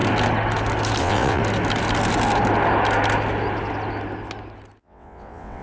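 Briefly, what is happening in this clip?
Jet engines of a Boeing 747-400 landing.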